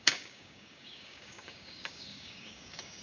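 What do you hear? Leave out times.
A small collapsible camp table being assembled: a scatter of sharp clicks and snaps as its frame and legs are fitted together, with birds chirping in the background.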